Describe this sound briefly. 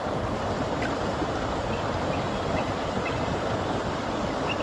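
Wooden canoe paddle dipping and pulling through calm lake water, with water trickling and lapping faintly along the canoe hull.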